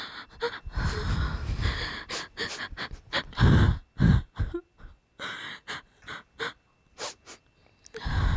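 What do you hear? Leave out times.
A young woman's breathy gasps in short, irregular bursts.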